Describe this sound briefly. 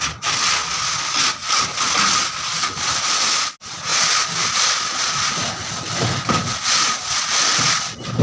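Straight-edge rule scraping and rubbing across freshly applied cement plaster, cutting off the excess mortar to level the wall, in irregular rough strokes with an occasional low knock.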